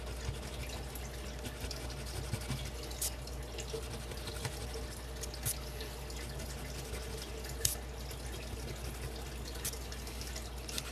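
A coin scratching the coating off a paper lottery scratch-off ticket: faint scraping with a few sharp little clicks, over a steady background hiss.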